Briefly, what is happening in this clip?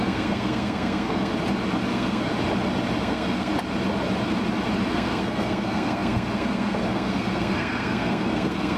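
Honda CR-V's defroster blower running at full blast, a loud, steady rush of air filling the cabin.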